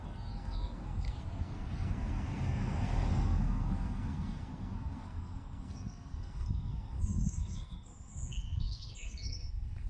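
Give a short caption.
Small birds chirping and singing in short high phrases.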